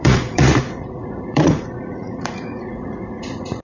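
A screwdriver tip is pounded into the glued corner seam of a plastic laptop charger case to crack it open. There are two quick knocks near the start and another about one and a half seconds in.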